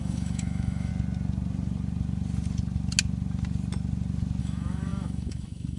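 Hereford cattle mooing twice, a long call about half a second in and a shorter, bending call about four and a half seconds in, over a steady low rumble, with a few sharp clicks.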